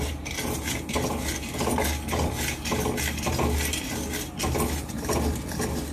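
Wooden spatula stirring and scraping poppy seeds around a metal kadai as they dry-roast, in quick, irregular strokes over a low steady hum.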